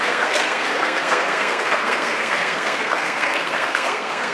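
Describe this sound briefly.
Audience applauding.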